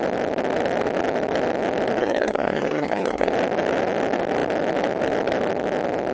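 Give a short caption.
Freshly rebuilt Honda NTV600 V-twin engine running steadily at cruising speed, heard with the wind and road noise of the moving motorcycle.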